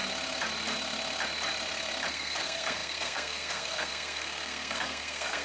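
Diesel truck engine of an aerial-lift bucket truck idling while its hydraulic boom is lowered: a steady low hum with a thin high whine and light, regular ticks.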